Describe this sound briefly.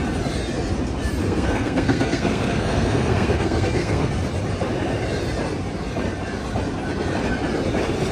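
Freight cars of the CN Z100 train rolling past at speed: a steady, loud rumble of steel wheels on rail.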